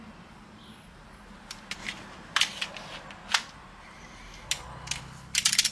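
Sharp clicks and knocks from handling an airsoft pistol and its gas magazines, scattered at first and then a quick run of clicks near the end.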